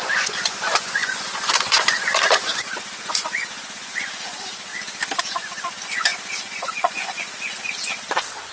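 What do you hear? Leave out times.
Domestic chickens clucking.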